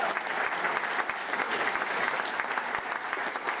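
Audience applauding: dense, steady clapping from a full house.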